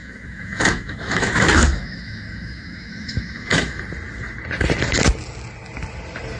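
Short rustles and knocks as a sheer curtain is brushed aside and a balcony door frame is passed with the phone in hand: about five brief sounds, the loudest near five seconds in.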